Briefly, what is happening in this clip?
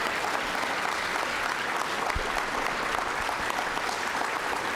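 A large audience applauding steadily and at length, with voices faintly under the clapping.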